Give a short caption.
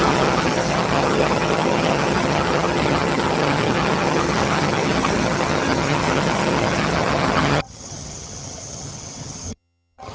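Steady rush of flowing water from a rocky stream and waterfall, broken by two abrupt cuts: louder for a stretch after the first, and after a short silent gap, quieter.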